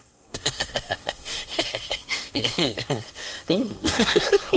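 Rubber balloon squeaking as a macaque squeezes and rubs it with its hands and mouth. From about half a second in there is a rapid string of short squeaks, some sliding up and down in pitch.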